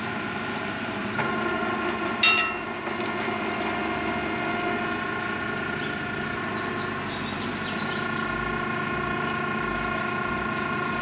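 Jurret 40-ton hydraulic ironworker running steadily, its 3 HP motor and hydraulic pump giving a constant hum. A light knock and then a sharp metallic bang with brief ringing come about two and a half seconds in as a punch goes through the steel plate.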